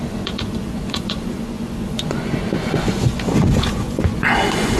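Buttons on a handheld AutoLink OBD-II code reader clicking as they are pressed, a handful of quiet clicks at uneven intervals, with a soft handling thump about three and a half seconds in.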